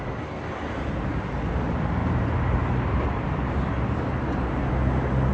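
A bus's engine running low and steady amid street traffic, growing gradually louder as it approaches.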